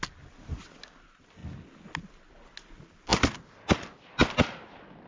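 A quick volley of 12-gauge shotgun shots at a flock of ducks, about six sharp blasts within a second and a half, starting a little over three seconds in.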